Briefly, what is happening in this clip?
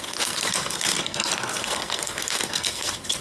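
Clear plastic bag crinkling in quick, dense rustles as hands open it and slide out a decal sheet.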